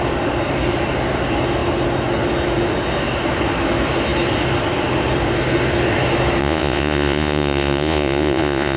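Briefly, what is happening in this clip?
Boeing 747 jet engines running at low power as the airliner taxis, a steady whine.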